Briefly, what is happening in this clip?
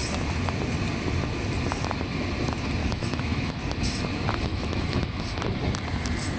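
Alishan Forest Railway narrow-gauge train running, heard from inside the carriage: a steady low rumble of wheels on rail and the train's running gear.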